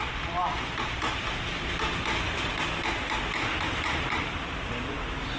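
A series of sharp, irregularly spaced clicks and taps, about a dozen in four seconds, then a single louder click near the end, from hand work on the bus.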